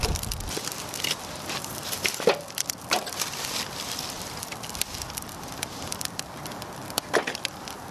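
Small wood fire of kindling and split logs crackling and popping in a metal fire pit, with frequent small snaps and a few louder knocks or cracks: about two and a half seconds in, at three seconds, and near the end. A low rumble stops about a second in.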